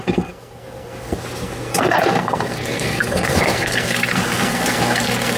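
Waterfall spray booth switched on: a few faint clicks, then about two seconds in water starts rushing and splashing down the glass back over the steady hum of the recirculating pump. The water is running in broken streams rather than a full sheet.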